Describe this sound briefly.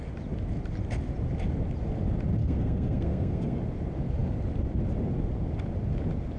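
Wind buffeting the microphone of a bike-mounted camera while riding, a low rumble that swells and fades.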